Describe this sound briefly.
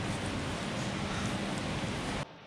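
Steady background noise of an indoor space with a constant low hum.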